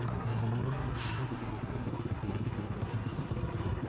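Small commuter motorcycle's single-cylinder engine running steadily as the bike rolls slowly through traffic, heard from the rider's seat.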